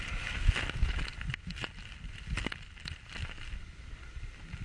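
Water rushing and splashing down a water slide as a rider slides through it, with a low rumble and a scatter of sharp knocks from the body bumping along the slide's surface. It is loudest about a second in.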